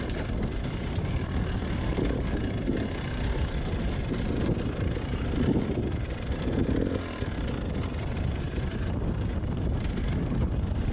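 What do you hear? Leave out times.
Husqvarna TE300 two-stroke enduro motorcycle running steadily as it is ridden over off-road terrain.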